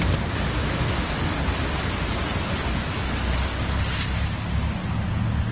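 Wind blowing across the phone's microphone: a steady rushing noise with a heavy low rumble.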